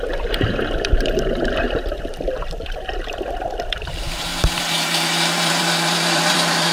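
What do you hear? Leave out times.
Underwater sound heard through an action camera held by a swimmer: muffled water rushing and bubbling.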